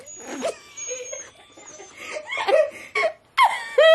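A woman laughing in breathy, broken bursts.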